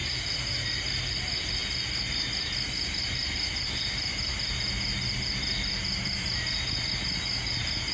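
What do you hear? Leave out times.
Insects chirring steadily in a fast, high-pitched pulsing trill.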